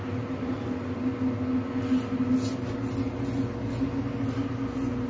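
A razor scraping stubble through shaving lather: faint, short, high rasping strokes, about two a second from about one and a half seconds in, over a steady low hum.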